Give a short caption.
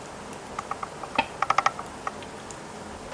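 Kitchen knife slicing cooked beef on a wooden cutting board.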